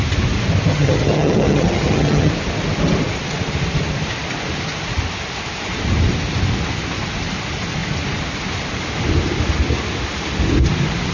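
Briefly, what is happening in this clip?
Heavy rain falling steadily, with thunder rumbling several times.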